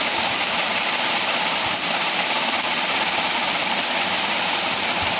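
Steady, even hiss of background noise with no distinct strokes, taps or knocks.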